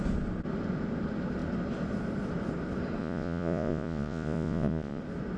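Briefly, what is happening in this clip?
Steady rumble of a running vehicle, with a few faint knocks as a large cardboard box is pushed into the car's back seat.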